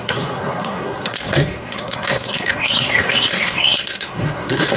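Sharp metal clicks and scrapes of an AR-15 rifle being field-stripped as its bolt carrier is drawn out of the upper receiver; the loudest click comes about one and a half seconds in. Birds chirp in the background through the middle.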